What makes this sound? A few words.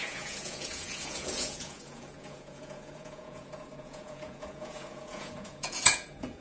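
pouring water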